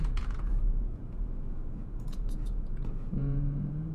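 Keystrokes on a computer keyboard: a few short runs of key clicks as a word of code is typed, with a brief hummed voice near the end.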